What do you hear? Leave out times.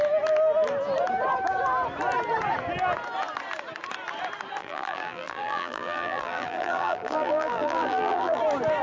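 Sideline spectators at a youth soccer match talking and calling out over one another, a steady babble of many voices just after a goal.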